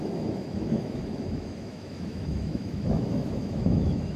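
Thunder rumbling low and rolling, swelling about three seconds in and again near the end.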